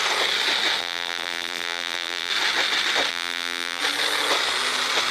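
NutriBullet personal blender motor running steadily at full speed, blending a thick mix of chickpeas and almond butter with a little water.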